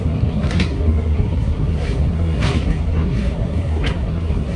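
Steady low hum of room noise, with three soft, short swishes of clothing as the wearer moves.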